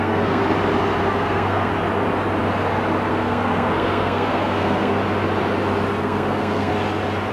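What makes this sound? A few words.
drone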